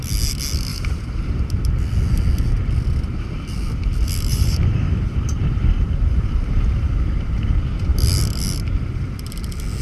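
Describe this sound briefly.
Boat running on choppy open sea: a steady low rumble of motor and wind on the microphone.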